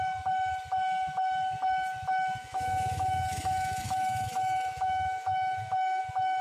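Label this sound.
crossing bell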